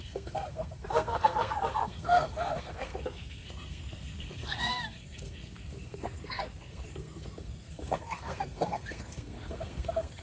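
Domestic geese honking, a cluster of calls about one to three seconds in, a single call near the middle and more near the end.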